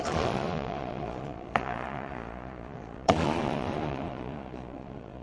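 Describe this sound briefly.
Honor guard drill strikes: four sharp cracks of boot stamps and rifle butts on a stone floor, each ringing out in a long echo through a large hall. The first and third are the loudest.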